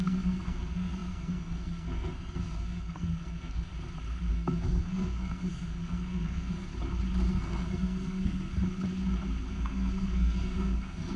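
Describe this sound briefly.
Wind buffeting the microphone over a continuous rush of water hissing and splashing past the hulls of a Weta trimaran sailing fast. The low rumble rises and falls with the gusts and spray.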